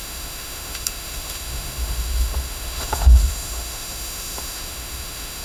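Dull knocks and bumps on a plastic sit-on-top kayak hull, the loudest a single thump about three seconds in, with a few light sharp clicks.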